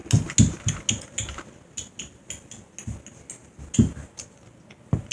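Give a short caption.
Irregular light clicks, taps and soft knocks of small plastic toys being handled on a wooden table, a few strokes at a time with gaps between.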